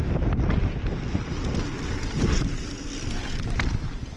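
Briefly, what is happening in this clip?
Wind buffeting the microphone of a helmet-mounted action camera as a mountain bike rolls quickly downhill.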